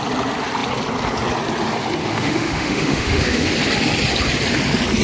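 Water rushing along a concrete irrigation channel, a steady wash that grows slowly louder.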